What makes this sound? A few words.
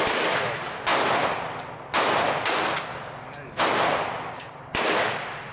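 pistol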